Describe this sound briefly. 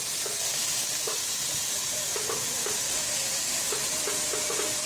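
A steady hiss with quick runs of small clicks or chirps throughout.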